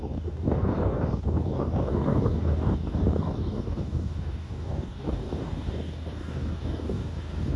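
Wind buffeting the microphone: an irregular low rumble over a steady low hum.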